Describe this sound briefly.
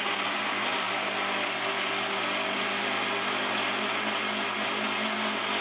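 Electric blender running, grinding onion, garlic, ginger and turmeric with liquid into a spice paste.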